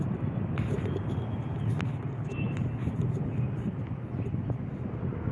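Steady low background rumble, like outdoor ambience, with a few light clicks.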